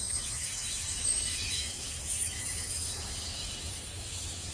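Union Pacific double-stack intermodal freight train rolling past, a steady noise of its well cars' wheels running on the rails.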